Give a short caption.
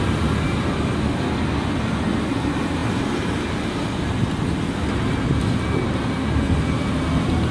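Steady drone of heavy diesel material-handling excavators working grab buckets to load wood chips into a ship's hold.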